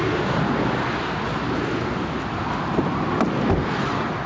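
Autobahn traffic rushing past at high speed: a steady roar of tyres and wind that slowly eases off. A few short knocks and bumps come about three seconds in, as someone climbs into the car.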